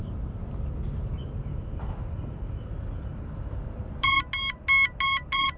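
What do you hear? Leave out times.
FPV drone's lost-model buzzer beeping after the drone has come down in a bush, sounding high, evenly pitched beeps in quick runs separated by pauses, over a steady low rumble.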